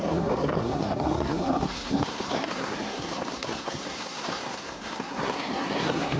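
Wind buffeting the microphone of a camera carried by a moving snowboarder, mixed with the hiss and scrape of a snowboard sliding over packed snow. Steady noise that eases slightly around four and a half seconds in.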